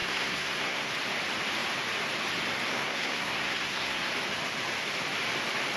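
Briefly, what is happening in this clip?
Hail and rain falling hard on wet ground in a steady, dense hiss.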